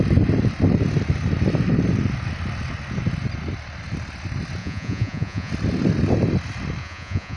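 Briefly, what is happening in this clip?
Distant John Deere 5405 tractor, a 63 hp three-cylinder diesel, working a rotavator in the field, its engine a steady drone.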